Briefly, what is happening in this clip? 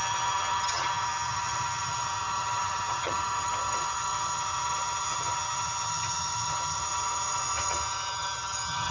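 Electric heat gun running steadily, a constant whine of its fan motor with rushing air, heating a motorcycle headlight housing to soften the adhesive that holds the cracked lens. A few faint taps from handling the headlight.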